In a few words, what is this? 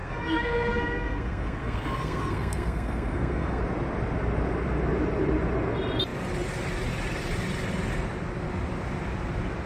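traffic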